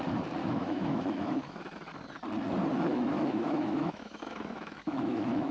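Electric drill spinning a whisk mixer through groundbait and water in a plastic bucket, mixing it to a damp consistency. It runs hard in three spells, easing off between them, and stops just before the end.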